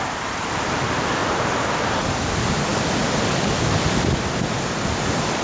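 Ocean waves washing in: a steady rush of surf.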